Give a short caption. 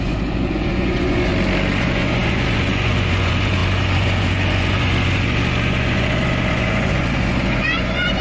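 Powertrac Euro 55 tractor's diesel engine running steadily under load, driving a rotavator that churns the soil.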